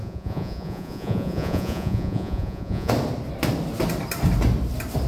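Boxing gloves landing punches in sparring: a string of sharp slaps and thuds, several coming in quick succession in the second half.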